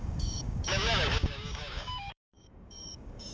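Paragliding variometer beeping in short, slightly rising high tones, about three a second, the audio signal that the glider is climbing in lift. Wind rushes on the microphone underneath. In the middle the beeps stop while a louder rush passes, the sound cuts out briefly, and then the beeping resumes.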